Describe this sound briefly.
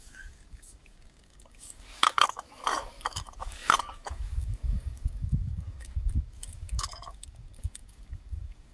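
Light metallic clinks and taps of a backpacking gas stove being screwed onto its fuel canister and its folding pot supports opened, with nested metal cook pots handled.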